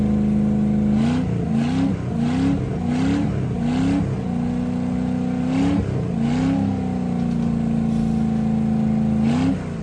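Freshly overhauled 7.4 L (454) big-block V8 marine engine running on a test stand, exhausting through water-spraying wet exhaust hoses. It holds a steady speed, is blipped five times in quick succession, twice more a couple of seconds later and once near the end, after which the revs fall away.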